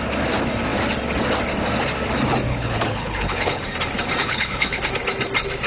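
A tractor pulling a New Holland small square baler while it bales hay: the engine runs steadily under the baler's repeated mechanical clatter, about two strokes a second.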